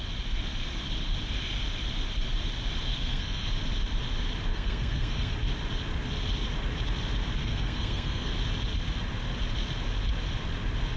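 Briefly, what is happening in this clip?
Motorboat under way: a steady rush of wind and water over a low engine rumble.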